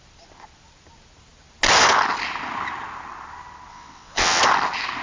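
Two rifle shots about two and a half seconds apart, each with a long echo that dies away over a couple of seconds.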